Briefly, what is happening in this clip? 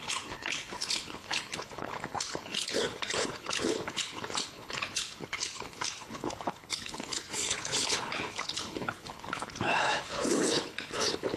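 Close-miked mouth sounds of eating saucy braised fish: rapid wet chewing, lip smacks and slurps, with an occasional click of chopsticks.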